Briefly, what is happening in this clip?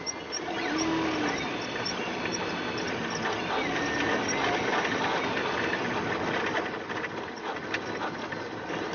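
Piper Pawnee's piston engine running, heard from inside the cockpit, with rattling and creaking from the airframe as it rolls across grass.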